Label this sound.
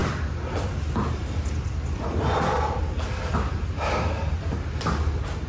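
breathing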